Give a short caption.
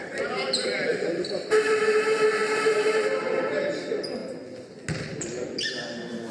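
Basketball game in an echoing sports hall: players' shouts and the ball bouncing.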